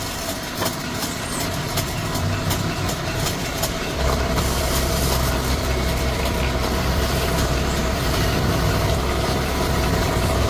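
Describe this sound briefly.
Wood lathe running steadily, spinning a turned charpai leg while lac colour sticks are pressed against it.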